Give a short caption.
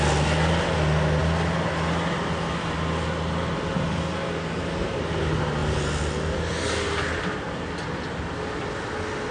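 Bobcat S220 skid-steer loader's diesel engine running as the machine drives over gravel.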